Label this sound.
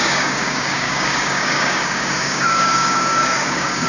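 boom lift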